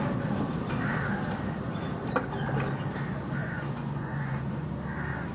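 Birds calling again and again over a steady low hum, which fades out near the end; a single sharp click a little before halfway.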